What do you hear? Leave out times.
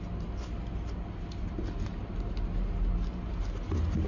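Cardboard packaging of a Shure SM58S microphone being handled as the inner sleeve slides out of its box, with light scraping and small clicks.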